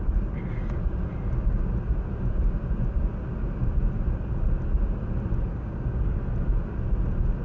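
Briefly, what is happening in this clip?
Steady low road and engine rumble of a car driving on a snow-covered road, heard from inside the cabin.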